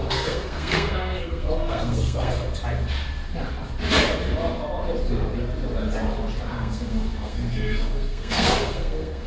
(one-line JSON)
{"title": "Kronshagen, Eckernfoerder Strasse, Snack-bar - Snack-bar, Saturday evening", "date": "2017-07-08 20:30:00", "description": "Snack-bar on a Saturday evening, people coming and going, ordering, cooking, paying, people talking, some traffic from outside.\nBinaural recording, Soundman OKM II Klassik microphone with A3-XLR adapter, Zoom F4 recorder.", "latitude": "54.34", "longitude": "10.10", "altitude": "18", "timezone": "Europe/Berlin"}